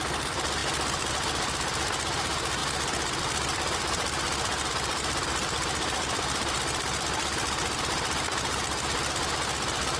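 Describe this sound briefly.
Radial aircraft engine running at idle on a test stand, turning a four-blade propeller, with a steady, rapid knocking beat.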